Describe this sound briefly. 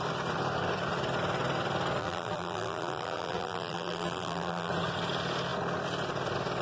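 Scroll saw running steadily, its reciprocating blade cutting through a stack of half-inch aspen and walnut.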